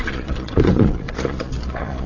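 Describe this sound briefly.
Handling noise from a handheld camera being moved about on a boat deck: irregular bumps and knocks over a low rumble.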